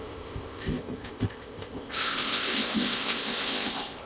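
Kitchen tap running into a stainless steel sink for about two seconds, starting and stopping abruptly, after a few light knocks.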